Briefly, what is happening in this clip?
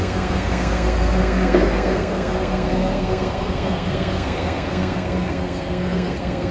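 Commuter train with its locomotive running past at a distance: a steady low engine drone.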